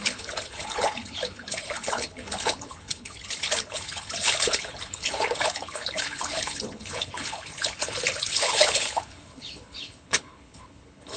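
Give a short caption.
Clothes being washed by hand in plastic tubs of soapy water: irregular sloshing and splashing, with scattered sharp knocks against the tubs.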